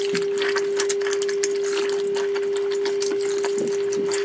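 Soapy water sloshing, splashing and dripping as a soaked suede jacket is kneaded and squeezed by hand in a tub, with scattered small splashes. A steady unbroken hum of one pitch runs underneath.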